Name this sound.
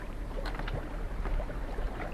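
boat hull water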